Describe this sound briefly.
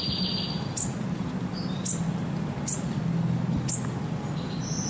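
Birds chirping.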